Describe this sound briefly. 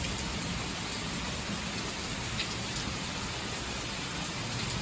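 Heavy rain falling steadily.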